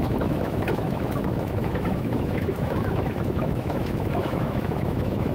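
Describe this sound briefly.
Lakeside ambience: small waves lapping and splashing at the lough shore in the wind, with a few faint bird calls.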